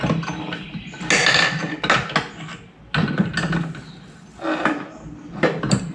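Irregular metal clinks and knocks as a crankshaft with its connecting rods is set into an aluminium VW air-cooled engine case half, the rods and crank knocking against the case and its studs. The loudest clatter comes about one and a half seconds in, with smaller groups of clinks after it.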